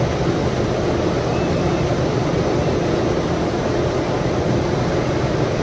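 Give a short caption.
Steady outdoor ambience of a large gathering: an even low rumble and murmur with no distinct events.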